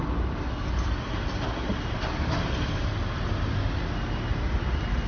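Steady low rumble of outdoor background noise with a vehicle-like character, with a few faint light clicks.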